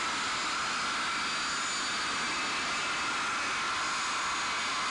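Four Pratt & Whitney JT3D turbofan engines of a Boeing 707-320C running at taxi power as the airliner moves and turns on the ground: loud, steady jet noise with a high whine.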